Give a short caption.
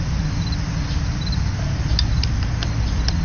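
Small wire brush scrubbing crud off the greasy metal housing of a 1967 Gravely walk-behind tractor, a few short scratchy strokes scattered through, over a steady low rumble with insects chirping.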